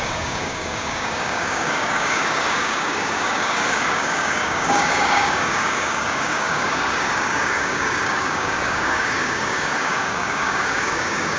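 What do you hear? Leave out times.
Electric heat gun running steadily, its fan blowing hot air over a car headlight to soften the lens sealant so the lens can be removed.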